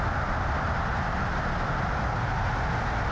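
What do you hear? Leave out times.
Loud, steady rush of air over the body-worn camera's microphone during a BASE jumper's fast flight along the cliffs, a continuous wind noise with a heavy low rumble that builds just as the flight begins.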